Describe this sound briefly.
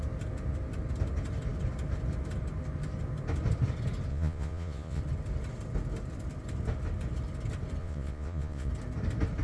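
Cab noise of a ChS4 electric locomotive under way.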